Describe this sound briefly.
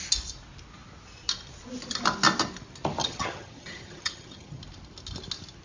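Scattered light clicks and taps.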